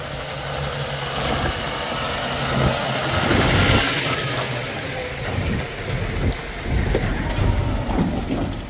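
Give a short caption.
Red Case IH tractor engine running as it drives up the track pulling a green trailer.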